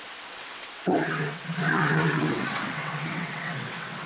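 Shuffleboard puck slid up a wooden table: a sharp knock about a second in, then a low gliding rumble that slowly fades.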